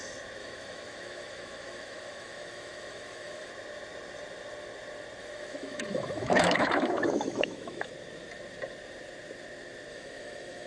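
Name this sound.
diver breathing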